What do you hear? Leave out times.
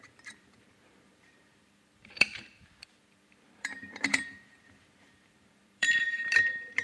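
Metal parts clinking as washers and a nut are fitted onto the shaft end of a centrifugal pump impeller.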